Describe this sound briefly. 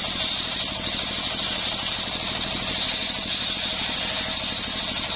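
Engine-driven circular sawmill running steadily, its large blade spinning and ripping through a log of johar (kassod) hardwood.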